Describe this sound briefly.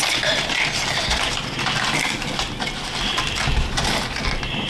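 Small wrapped candy packets tapping and clicking against each other and the tabletop as they are handled and stacked into little towers: scattered, irregular light taps.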